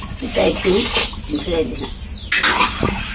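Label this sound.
cooking utensils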